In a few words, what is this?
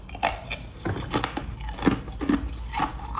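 ice chewing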